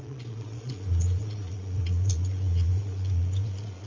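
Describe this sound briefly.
Metal ladle stirring a thick masala in an aluminium pot.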